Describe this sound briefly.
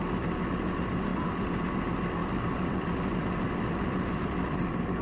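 New Holland compact tractor's diesel engine running steadily at idle, heard up close from the operator's seat: a low hum with a faint higher whine over it.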